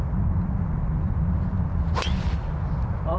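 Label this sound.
golf club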